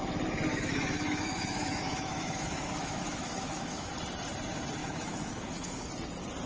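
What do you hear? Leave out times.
Steady street traffic noise, with a small engine running close by.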